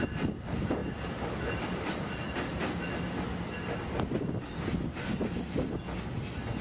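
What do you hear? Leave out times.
NJ Transit Multilevel commuter train coming in and passing.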